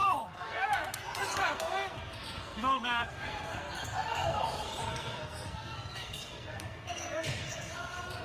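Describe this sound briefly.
Basketball game in a gym that echoes: the ball bouncing on the hardwood court amid shouting spectators and players.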